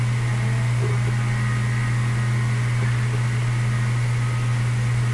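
Steady low electrical hum, like mains hum picked up in the recording chain, with faint steady higher tones above it.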